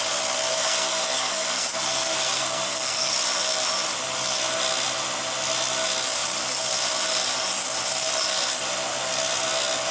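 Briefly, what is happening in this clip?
Bench belt sander running with a steady motor hum and the rasp of copper being ground against the moving belt as the habaki is sanded to shape.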